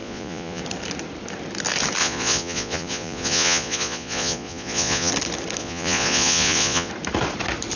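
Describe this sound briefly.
Clear plastic wrap on a cardboard sticker box crinkling and tearing as fingers pick at it and peel it off, coming and going with sharp crackles and a few louder spells.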